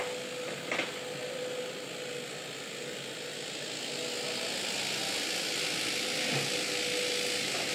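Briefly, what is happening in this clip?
JCB 8085 midi excavator heard from a distance: a faint steady whine from its engine and hydraulics, with a few short knocks and scrapes as the bucket digs into clay.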